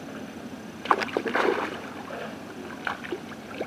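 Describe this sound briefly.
Water splashing in irregular bursts as a cast net holding fish is dragged out of shallow pond water.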